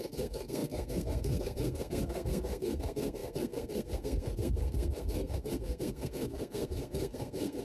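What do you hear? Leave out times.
Silky Gomtaro Japanese pull saw cutting through a dry pine log with rapid, steady strokes.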